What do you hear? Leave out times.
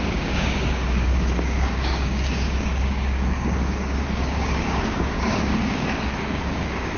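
Heavy Scania lowbed trailer trucks hauling tracked earthmoving machines passing on the road, diesel engines rumbling and trailers rattling.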